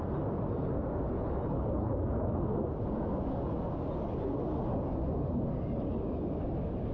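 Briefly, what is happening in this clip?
Aircraft engine rumble from a display plane flying overhead, a steady low roar with no breaks.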